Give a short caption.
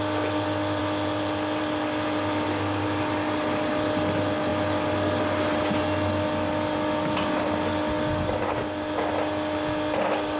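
A small electric motor running with a steady hum.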